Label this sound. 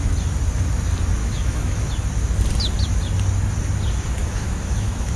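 sparrow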